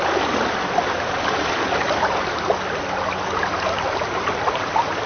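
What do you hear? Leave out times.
Shallow stream running steadily around a wading angler, a constant rush of water.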